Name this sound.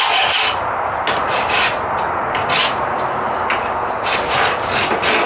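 file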